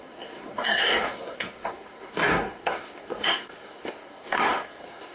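China mugs and a metal teaspoon being handled on a kitchen worktop: four separate clinks and knocks about a second apart, the loudest about two and a half seconds in.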